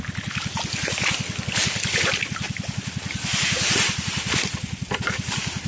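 Water trickling and splashing in irregular bursts, over a small engine idling with a steady, fast low throb.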